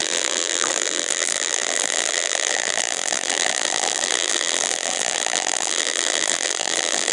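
Electric hand mixer running steadily with a constant hum, its beaters creaming butter and sugar in a stainless steel pot.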